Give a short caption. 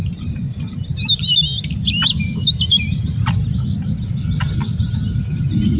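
Garden ambience.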